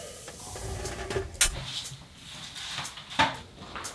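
Knocks and clatters of furniture being searched, cabinet doors and drawers being handled: two sharp knocks, about one and a half seconds in and near the end, over faint rustling.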